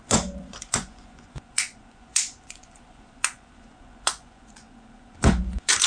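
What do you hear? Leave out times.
Plastic LEGO bricks clicking and tapping at an uneven pace as they are handled and snapped together.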